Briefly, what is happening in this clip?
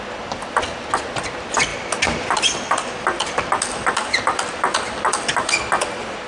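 Table tennis rally.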